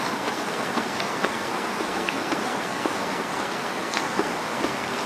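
Steady background hiss with a few faint clicks and taps as a bamboo skewer of battered quail eggs (kwek-kwek) is worked in a glass bowl of vinegar dip.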